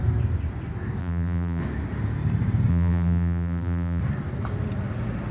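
Low, steady rumble of street traffic, with a motor vehicle engine running nearby.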